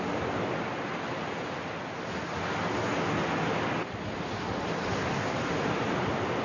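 Sea surf washing and breaking on a sandy shore as a steady rush, with wind blowing across the microphone.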